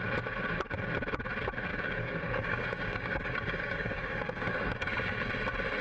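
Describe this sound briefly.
Can-Am Spyder three-wheeler's engine running at a steady pitch throughout.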